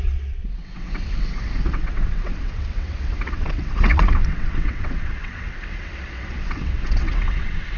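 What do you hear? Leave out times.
Jeep Wrangler running slowly over rocks off-road, a steady low engine rumble picked up by a camera mounted low on the vehicle, with occasional knocks. The sound changes abruptly several times where the footage is cut.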